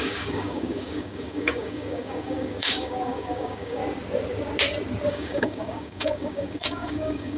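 Fresh green beans having their tips snapped off by hand: a few short, crisp snaps a second or two apart, the loudest about two and a half seconds in, over a quiet room.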